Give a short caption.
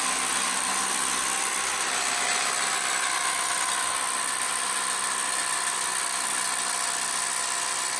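Corded hammer drill boring into a concrete floor to anchor the base plate of a two-post car lift.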